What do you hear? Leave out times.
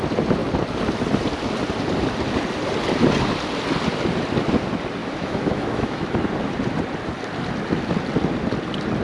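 Wind buffeting the microphone over choppy water washing against the rocks, with swells of noise as gusts or waves pass.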